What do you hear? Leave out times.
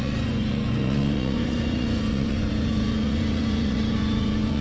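ATV engine running under throttle while riding a dirt trail.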